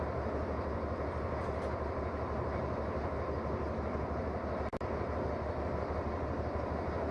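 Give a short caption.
A class 742 diesel-electric locomotive's six-cylinder diesel engine running steadily, heard from inside the driver's cab as the locomotive travels along the track. The drone stays even throughout, with a faint tick now and then.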